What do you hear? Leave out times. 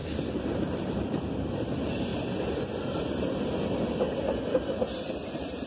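Freight cars of a passing train, covered hoppers, a flatcar and tank cars, rolling by on steel wheels: a steady close rumble of wheels on rail.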